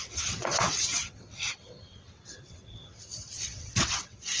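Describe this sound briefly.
Hands crushing pressed baking soda blocks into loose powder: dry crunching and crumbling in bursts, with sharp snaps as pieces break.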